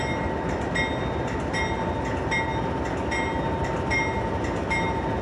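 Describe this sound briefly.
BNSF freight train's GE diesel locomotives passing close by.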